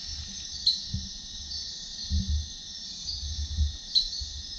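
Night-time rainforest insect chorus: a steady, high-pitched shrill trilling, with a few brief chirps and one short call falling in pitch near the end. Low rumbling bumps run underneath.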